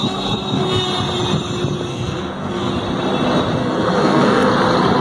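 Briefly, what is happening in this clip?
A motor vehicle running.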